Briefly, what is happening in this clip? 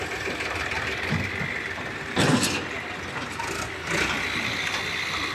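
Tractor diesel engine running steadily while its hydraulic tipping trailer dumps soil.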